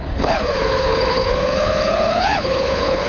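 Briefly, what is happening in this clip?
5-inch FPV quadcopter's brushless motors and propellers whining steadily, the pitch following the throttle.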